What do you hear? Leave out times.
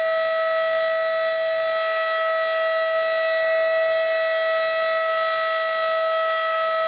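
Federal Signal Model 5 outdoor warning siren sounding its steady alert signal for a test: one loud, unbroken tone held at a single pitch.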